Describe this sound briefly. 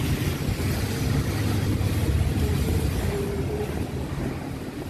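Steady low rumble and hiss of background noise, with a faint hum.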